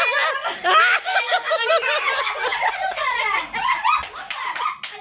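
Children and adults laughing and calling out excitedly at once, many high-pitched voices overlapping, cheering on a tug-of-war game.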